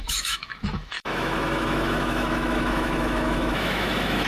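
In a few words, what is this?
tractor engine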